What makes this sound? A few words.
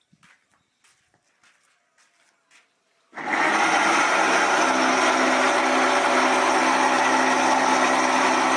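electric motor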